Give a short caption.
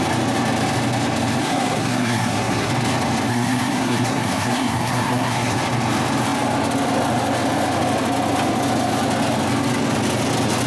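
1960s Boice-Crane 14-inch bandsaw running with a new blade fitted: a steady motor hum and blade whir while the blade's tracking on the wheels is checked.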